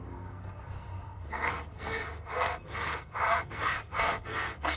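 Japanese hand saw cutting through a bamboo cane, a regular run of rasping strokes about two and a half a second, starting about one and a half seconds in.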